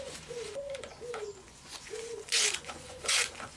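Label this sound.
hand tools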